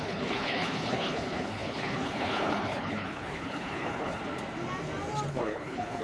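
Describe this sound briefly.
Airbus A340-600 with its four Rolls-Royce Trent 500 turbofans flying low overhead in a banking flypast.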